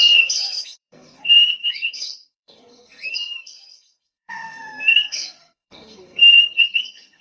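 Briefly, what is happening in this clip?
Sooty-headed bulbul singing: short clear whistled notes, each with a quick hooked pitch, alternating with louder harsh phrases.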